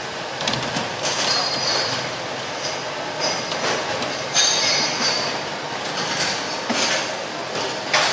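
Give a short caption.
Metal utensils clinking and scraping against a large stainless steel broth pot, with ceramic bowls clinking, in many short sharp strikes over a steady background din.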